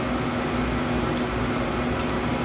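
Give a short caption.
Steady hum of cleanroom air handling and lab machinery, several even tones held at a constant level.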